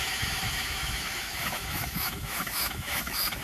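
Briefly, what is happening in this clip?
Small steam engine driving an Edwards-type wet air pump, with steam hissing steadily as it blows off around the cylinder.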